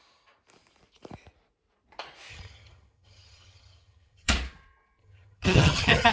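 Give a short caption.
Heavy breaths and puffed exhales from a man pressing dumbbells on a weight bench.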